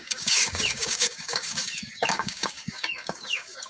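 Hands rubbing turmeric into raw chicken pieces on a steel plate: wet slaps and sharp clicks of meat and fingers against the metal, loudest a little over two seconds in. Birds chirp in the background with short falling calls, over and over.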